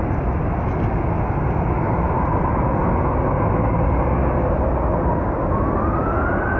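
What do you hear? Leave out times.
Jet airliner engines running with a steady rush.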